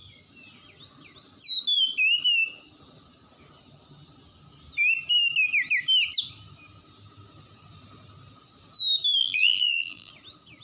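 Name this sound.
magpie-robin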